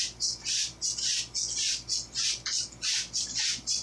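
Hand trigger spray bottle of plain water spritzing a fabric green screen in quick repeated pumps, about three short hissing sprays a second, to dampen the fold creases.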